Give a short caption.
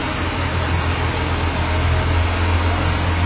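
Ice resurfacer running as it drives across the rink, a steady low engine hum over a wash of noise.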